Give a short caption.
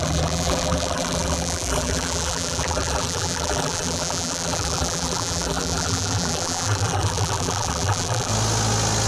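Mahindra 575 DI XP Plus tractor's four-cylinder diesel engine running steadily under load as it pulls a trolley heaped with soil.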